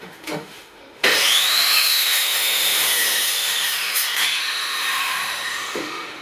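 A GALAX PRO 185 mm, 1200 W circular saw starts suddenly about a second in and bevel-cuts a wooden board at 45°, its motor whine dipping and rising as the blade takes the load. Near the end the saw comes out of the cut and the sound winds down. A few light handling clicks come before it starts.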